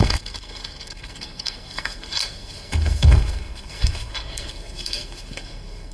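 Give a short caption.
Hands working on a split motorcycle brake caliper at a bench: a few separate knocks and clicks as the metal caliper parts are moved and set down.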